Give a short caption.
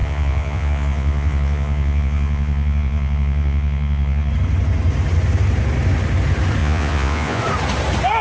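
Honda Pioneer 1000 side-by-side running steadily with a low engine rumble as it drives through a creek, with water splashing around the wheels.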